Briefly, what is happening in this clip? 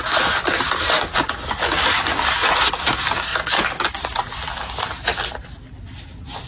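Paper rustling and sliding as a handmade paper journal is handled: a card is slid into a page pocket and a page is turned.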